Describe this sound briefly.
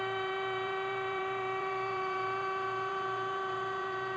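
Hydraulic power unit of a Zwack F-20 upender, an electric motor driving a hydraulic pump, running with a steady whine of several tones over a faint rapid pulsing.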